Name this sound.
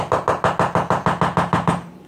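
tapping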